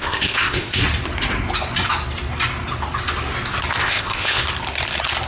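Packaging being handled: irregular rustling and crinkling with small clicks, fairly faint, over a low steady room hum.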